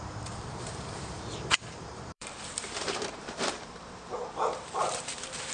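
Corona loppers cutting through woody shrub stems: one sharp, loud snap about two seconds in, then lighter clicks and rustling of leaves and branches. A few short pitched calls come just past the middle.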